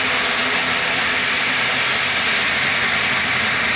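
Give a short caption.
An ATR 72-600's two Pratt & Whitney PW127M turboprop engines and propellers running steadily while it taxis, a continuous drone with a stack of steady propeller tones under it.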